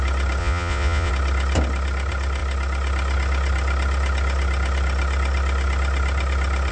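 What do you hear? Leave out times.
Chrysler 420A 2.0-litre four-cylinder engine running steadily with a knocking noise, which the owner suspects may be a failing rod bearing.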